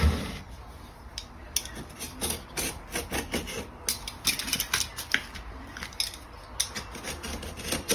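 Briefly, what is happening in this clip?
Sharp blade cutting a round patch out of a grey hot tub repair-patch sheet on a wooden chopping board: a run of small clicks and scratches.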